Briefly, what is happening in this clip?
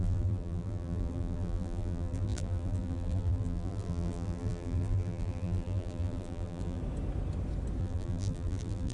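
A car driving, heard from inside the cabin: a steady low rumble of engine and road noise, with a few short clicks or knocks.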